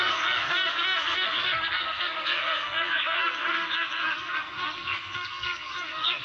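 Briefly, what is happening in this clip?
Early-morning chorus of many birds calling at once: a dense, steady mix of overlapping chirps and chatter.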